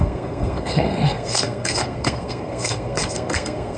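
A deck of tarot cards shuffled by hand: a run of sharp card snaps and taps, about seven in three seconds, the loudest about one and a half seconds in.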